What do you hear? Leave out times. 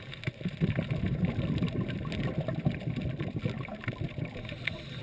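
Scuba regulator breathing heard underwater through a GoPro dive housing.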